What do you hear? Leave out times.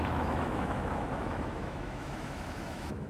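A motor vehicle passing on a nearby road.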